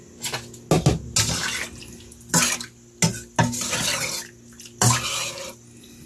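Metal ladle stirring broth in a stainless steel pot of chicken soup, knocking against the pot about six times, with the liquid splashing and sloshing between the knocks.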